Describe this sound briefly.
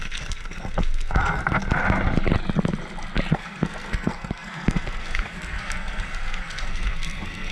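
Underwater sound picked up through a camera's waterproof housing: a dense, continuous crackle of tiny clicks, with several louder knocks and thumps.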